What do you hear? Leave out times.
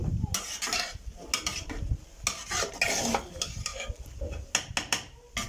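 A long-handled ladle stirring saag in an aluminium pot, scraping and knocking against the metal in irregular strokes.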